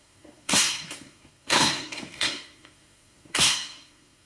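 Metallic clacks of a machine gun's action being worked by hand, its cocking handle and bolt moving. There are three sharp clacks about a second apart, a lighter one between the second and third, and a faint click near the end.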